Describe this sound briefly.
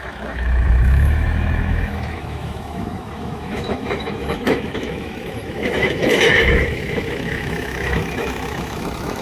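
Heavy vehicle engine running and working up and down.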